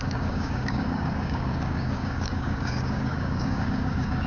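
A motor running with a steady, even low hum, and a few faint clicks over it.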